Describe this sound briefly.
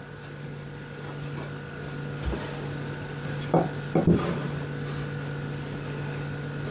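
Hands working a sheet of pie pastry on a floured wooden board: soft rubbing and handling.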